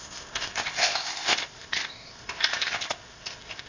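Plastic blister packaging and card of a die-cast toy car being handled and pulled apart as the car is freed: an irregular string of sharp clicks and crackles.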